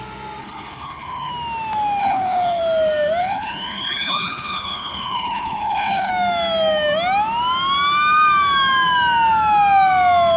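A fire truck's siren wailing. Each cycle rises quickly in pitch and then falls slowly, about once every four seconds, and it grows louder as the truck approaches.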